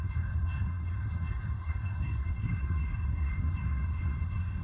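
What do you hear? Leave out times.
Distant locomotive air horn holding one long chord of several notes, over a low rumble.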